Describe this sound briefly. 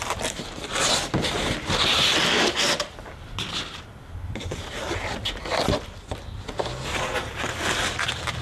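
Large cardboard shipping box being opened and handled: cardboard rustling, scraping and crackling, with a few sharp clicks and knocks.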